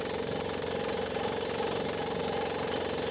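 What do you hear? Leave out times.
Engine of a motorised outrigger fishing boat (banca) running steadily at an even speed.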